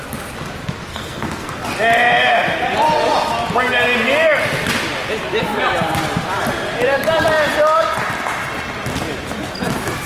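A basketball bouncing on a gym floor as players dribble, with loud, indistinct voices shouting over it in a large gym hall.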